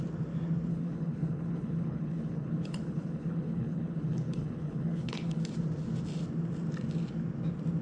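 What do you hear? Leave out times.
Scattered small clicks and taps of an FPV cinewhoop drone's plastic frame, camera mount and parts being handled and fitted by hand, over a steady low hum.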